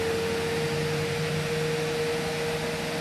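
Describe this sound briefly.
Bosch corded electric drill running at speed in a bench drill stand, fed down onto a small metal strip.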